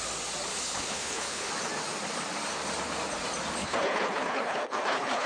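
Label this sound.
roller coaster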